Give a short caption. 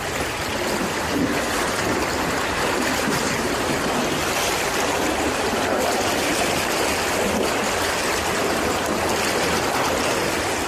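Knee-deep floodwater rushing along a street, a steady running-water noise with a few brief louder peaks.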